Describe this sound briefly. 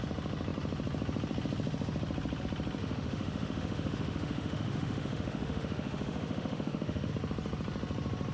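Single-cylinder diesel engine of a two-wheel walking tractor chugging steadily as it pulls a loaded trailer over a rough dirt track.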